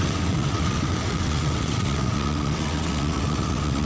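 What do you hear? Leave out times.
Small motorcycle engine running while riding along a street, heard from the seat with wind and road noise.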